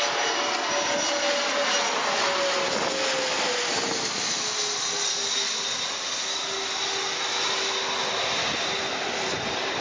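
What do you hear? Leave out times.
Bombardier CRJ regional jet's rear-mounted turbofan engines whining as it flies low overhead on approach.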